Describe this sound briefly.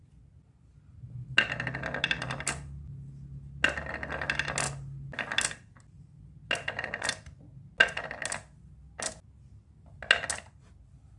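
Glass marbles rolling down a carved wooden slope, clacking against each other and the pine track.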